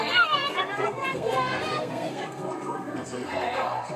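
Voices chattering, several people talking at once with no clear words.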